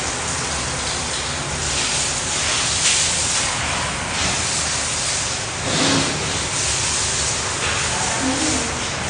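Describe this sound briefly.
Water from a garden hose spraying and splashing onto a tiled floor, a steady hiss.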